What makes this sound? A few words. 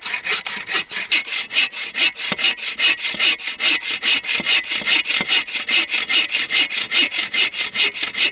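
saw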